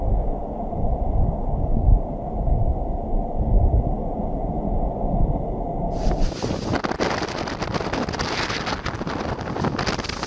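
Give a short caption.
Storm wind and surging water on a ship's pool deck, heard as a dull, muffled rumble.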